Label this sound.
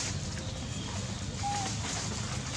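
ambience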